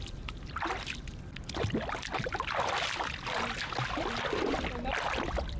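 Bare feet wading through shallow lake water among rocks, with irregular splashing and sloshing that is busiest about two and a half seconds in.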